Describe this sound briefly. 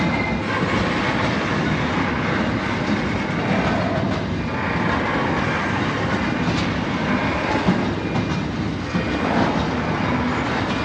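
Narrow-gauge freight train's phosphate hopper wagons rolling steadily past, wheels clattering over the rail with sharp clicks now and then and a few brief high wheel squeals.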